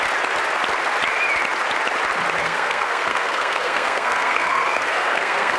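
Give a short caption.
Sustained applause from a large theatre audience, dense and steady throughout.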